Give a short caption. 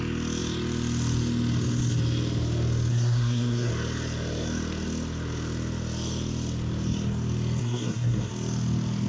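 Vibrating plate compactor's small petrol engine running steadily as the plate is pushed over loose gravel, compacting it.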